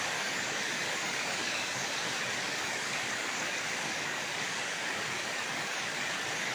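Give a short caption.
Heavy tropical rain pouring down in a steady, dense hiss.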